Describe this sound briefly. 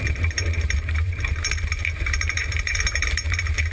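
Dryland dog-sled rig rolling fast over a dirt and gravel trail behind a three-husky team: a steady low rumble and rattle of the wheels and frame.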